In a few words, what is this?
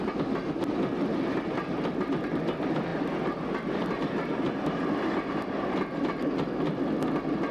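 steam train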